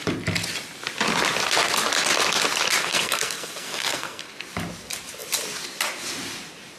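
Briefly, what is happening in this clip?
Thin clear plastic carry bag crinkling and rustling in bursts as iced coffee cups are handled inside it and lifted out, with a few soft knocks of the plastic cups set down on a wooden desk.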